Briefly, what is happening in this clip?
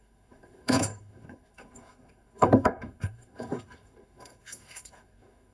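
Small metal parts and hand tools being handled on a workbench: light clinks and clicks throughout.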